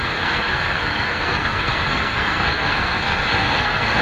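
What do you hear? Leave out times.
Honda PCX scooter under way: steady wind rush over the microphone mixed with engine and road noise.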